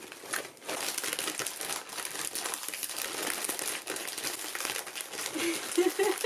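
Plastic snack packaging crinkling as it is handled and opened.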